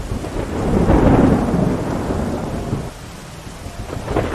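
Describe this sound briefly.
Thunderstorm: steady rain with thunder rumbling several times.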